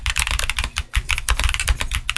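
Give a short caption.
Continuous fast typing on a Heavy Pare65 mechanical keyboard fitted with KPR Black Cherry Pie switches and Domikey Snaake Chaser keycaps: a dense, unbroken run of keystroke clacks.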